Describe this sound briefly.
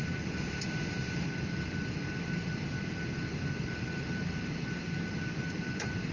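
Steady cabin noise of a jet airliner in flight, heard from a window seat over the wing.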